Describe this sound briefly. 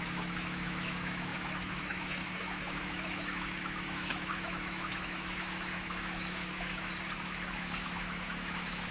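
River water flowing and trickling steadily.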